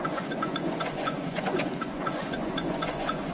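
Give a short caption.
A machine running with a fast, even clatter of small ticks, from a recorded workshop soundscape.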